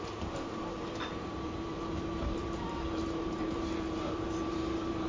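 Tram in motion heard on board: a steady hum with two held tones over a low rumble of wheels on rail, with faint scattered ticks and one short knock about two and a half seconds in.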